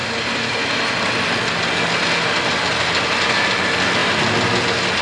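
Jet fighter engine noise, a steady rushing roar that swells slightly in the first second and then holds even.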